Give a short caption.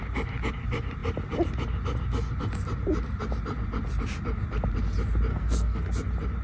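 German Shepherd mother dog panting steadily over her nursing newborn puppies.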